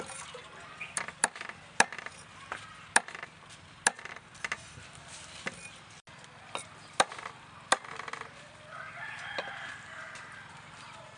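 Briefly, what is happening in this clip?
Steel meat cleaver chopping frogs on a round wooden chopping block: sharp knocks at an irregular pace.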